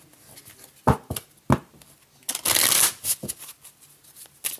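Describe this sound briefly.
A deck of oracle cards being shuffled and handled: a few separate sharp card snaps.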